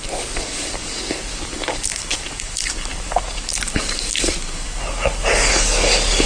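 Soft, close-miked mouth sounds of a man eating boiled tubers: scattered small wet clicks of chewing and biting, with a short breathy noise near the end.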